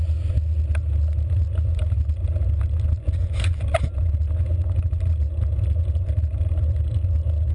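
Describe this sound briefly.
Wind and road noise on the microphone of a handlebar-mounted GoPro on a moving bicycle: a steady low rumble.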